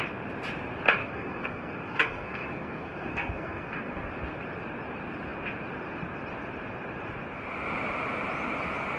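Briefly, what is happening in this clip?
Footsteps clanking on the slatted steel deck of a suspension bridge.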